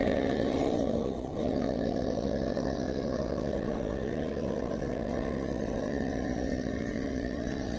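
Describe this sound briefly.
Electric motor and gear drivetrain of a 1/10-scale RC rock crawler whining as it climbs a steep dirt hill, its pitch rising and falling with the throttle and stopping briefly several times.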